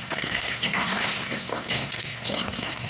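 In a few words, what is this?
fish splashing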